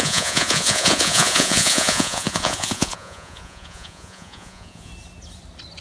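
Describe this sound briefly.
Pony's hooves splashing through a shallow water crossing at a canter.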